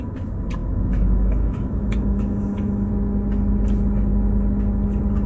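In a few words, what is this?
hum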